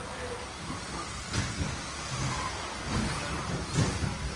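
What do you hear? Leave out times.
2WD radio-control off-road buggies racing on a turf track: motors whining and tyres running, with a few sharp knocks from the cars striking jumps or the track edges.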